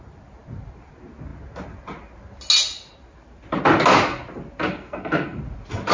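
Metal cutlery clinking and clattering as knives are taken from a pile and laid down beside plates on a table: a handful of separate clinks, the loudest about three and a half seconds in, one with a brief metallic ring.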